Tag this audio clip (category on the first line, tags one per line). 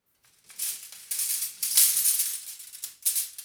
Sound effects > Objects / House appliances
clothes
opening
drying
metal
rack
jangle
aluminum